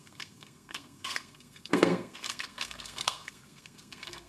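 Thin clear plastic wrapper of a ration napkin pack crinkling and tearing as the napkins are pulled out, in short irregular rustles with the loudest about two seconds in.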